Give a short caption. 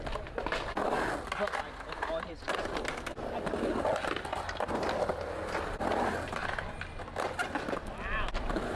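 Skateboard rolling on concrete and grinding along a metal rail, with repeated sharp clacks of the board and wheels hitting the ledge and ground.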